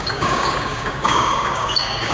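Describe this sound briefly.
Table tennis backhand rally: the celluloid-type ball clicking off the paddles and bouncing on the table in an irregular run of sharp ticks, over a steady background hubbub.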